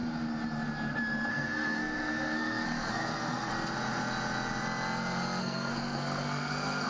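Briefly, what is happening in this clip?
NASCAR Sportsman race car's V8 engine heard from inside the cockpit at race pace.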